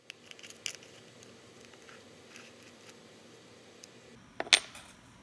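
Small workbench handling sounds of model-building parts: faint ticks and clicks as thin strips of wood and styrene are handled, then one sharp tap about a second before the end as a small hand tool meets the workpiece.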